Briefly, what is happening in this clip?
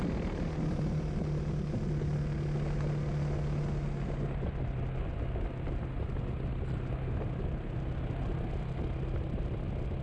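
Motor scooter's engine droning steadily at cruising speed under a rush of road and wind noise.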